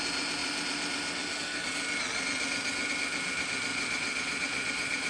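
Cordless drill-driver running steadily with its bit boring into laminated particleboard to enlarge a hole. There is a continuous motor whine with a brief dip in pitch about two seconds in.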